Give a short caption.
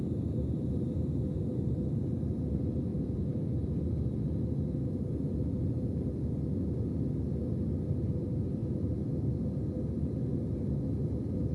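Steady engine and airflow noise in a jet airliner's passenger cabin in flight: a dense, even low rumble with a faint steady hum above it, unchanging throughout.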